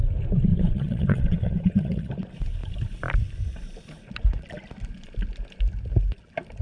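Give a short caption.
Water gurgling and sloshing around an underwater action camera at and below the sea surface, with irregular bubbling and crackling bursts and a deep, muffled rumble in stretches.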